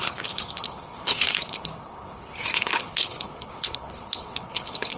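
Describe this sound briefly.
Weeds being pulled up by hand.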